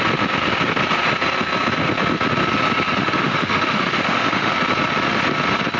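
Pioneer 300's engine running rough inside the cockpit, an uneven, stuttering beat over steady cabin noise with a thin high whine. It has lost two of its four cylinders because of a blocked main jet in the left carburettor.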